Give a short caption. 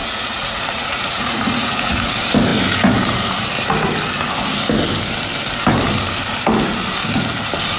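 Raw chicken pieces sizzling in hot oil with chopped onions in a pot, as a spoon stirs them and knocks against the pot.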